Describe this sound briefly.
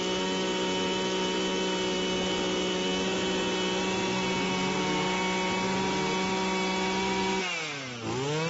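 Mitsubishi TL26 brush cutter's 26 cc two-stroke engine on a test run.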